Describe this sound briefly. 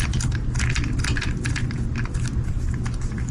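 Small, irregular plastic clicks and rubbing as the winch drum of a Playmobil toy ATV is turned by hand to wind up its string rescue rope.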